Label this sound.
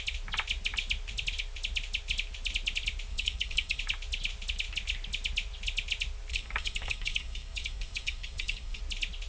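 birds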